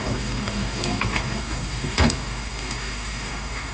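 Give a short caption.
Egg mixture sizzling in an oiled rectangular rolled-omelette pan, with sharp knocks now and then from a wooden spatula tapping and pushing against the pan as the omelette is rolled.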